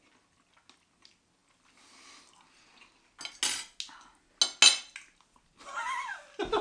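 Metal forks clinking and scraping against a ceramic plate, with a few sharp clinks in two clusters a few seconds in, followed near the end by a person's short laugh.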